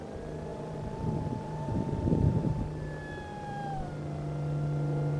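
An RC flying wing's motor and propeller whine in flight, heard loud through the onboard camera. It holds several steady tones whose pitch glides and drops about three and a half seconds in, with a burst of rushing noise about one and a half seconds in.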